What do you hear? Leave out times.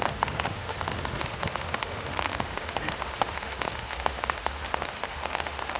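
Steady, dense crackling patter over a low rumble, like drops or wind hitting close to the microphone.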